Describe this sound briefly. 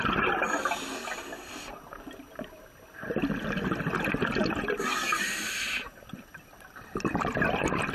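Scuba regulator breathing heard underwater.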